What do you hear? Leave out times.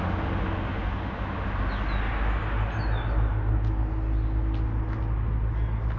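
A car passing on the road.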